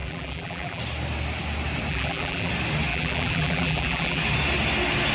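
Work train's diesel locomotive approaching, its engine hum and wheel noise growing steadily louder.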